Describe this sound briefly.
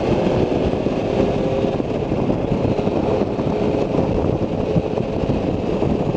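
Triumph Thunderbird 900's three-cylinder engine running as the motorcycle is ridden at road speed, under a heavy rush of wind noise.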